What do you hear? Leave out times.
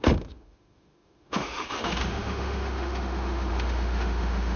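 Van engine running steadily as the van is driven forward and back a few metres on snow chains, so that the newly fitted chains settle and can be tightened.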